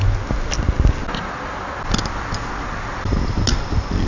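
Small, scattered clicks and taps of watchmaker's tools, hand levers and steel tweezers, against the hands and metal parts of a mechanical watch being taken apart, with one sharp click about three and a half seconds in.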